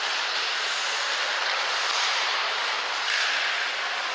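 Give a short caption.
Ice hockey rink sound.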